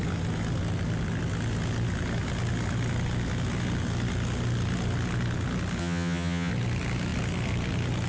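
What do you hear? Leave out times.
Piston engines and propellers of taxiing World War II warbirds, a steady, loud drone.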